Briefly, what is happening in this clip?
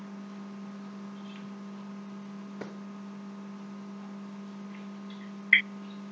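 Steady electrical hum on an open conference-call line while nobody talks, a low buzz with overtones.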